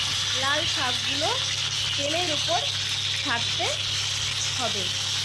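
Green chillies and whole spices sizzling in hot oil in an aluminium wok, a steady hiss, with a voice over it. The sound breaks off sharply just before the end.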